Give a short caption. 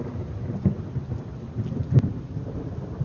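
Thunder over steady rain.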